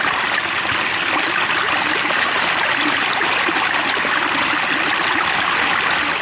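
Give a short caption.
Flowing water trickling and splashing steadily, like a small stream, with no birdsong over it.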